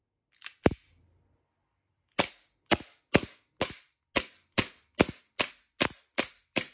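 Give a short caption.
Gas blowback airsoft guns firing, each shot a sharp gas crack with the clack of the cycling bolt or slide.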